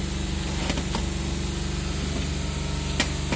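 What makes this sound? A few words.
engine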